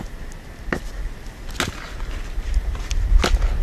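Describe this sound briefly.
Dry wood being broken up for stove kindling.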